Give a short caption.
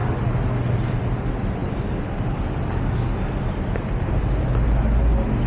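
Steady city traffic noise.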